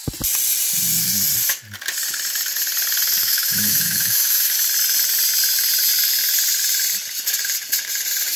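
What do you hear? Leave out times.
Battery-powered toy train motors whirring steadily as the coupled engines run along plastic track, with a high-pitched hiss and rattle. A few clicks and brief low knocks come in now and then.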